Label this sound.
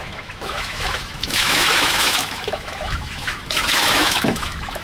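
water splashing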